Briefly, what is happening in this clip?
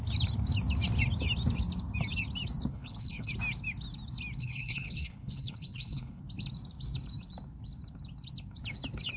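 A brood of baby chicks peeping without a break: many short, high chirps that fall in pitch and overlap one another.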